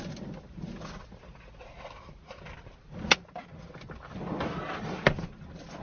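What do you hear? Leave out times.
A car's front passenger seat being slid and lifted out of the car.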